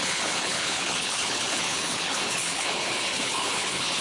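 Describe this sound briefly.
Steel wheels of a freight train's covered hopper cars rolling past close by: a steady, loud rolling rumble with repeated clickety-clack as the wheels pass over rail joints.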